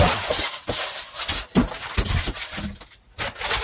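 Packing being pulled from a cardboard box: plastic wrapping rustling and a polystyrene foam block scraping against the cardboard, with scattered knocks and one sharp knock just under two seconds in.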